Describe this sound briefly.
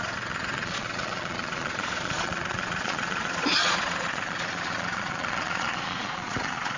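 Tractor engine running steadily at close range.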